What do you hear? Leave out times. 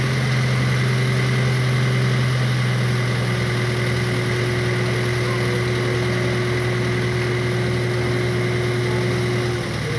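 Liebherr mobile crane's diesel engine running at raised revs with a steady, even hum while it powers the lift lowering a motorboat.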